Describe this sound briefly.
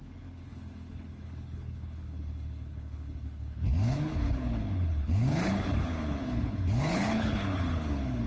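BMW F30 335i's turbocharged 3.0-litre inline-six, breathing through an aftermarket Fi valved exhaust, blipped from idle while stationary. Each rev rises and falls back quickly: four blips, a pause at idle, two blips, two more, a longer idle.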